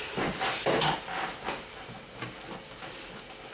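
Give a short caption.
Kitchen handling noises.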